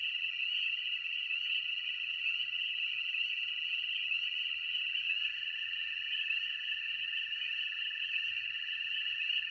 Hardy, Arkansas; Frogs, Forest Ambience, Nighttime.